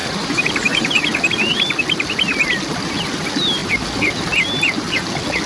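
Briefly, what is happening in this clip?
Steady rush of a waterfall, with birds chirping over it in bouts of quick, short, downward-slurred chirps.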